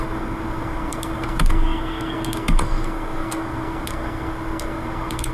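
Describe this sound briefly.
Scattered, irregular clicks of a computer mouse and keyboard during on-screen node editing.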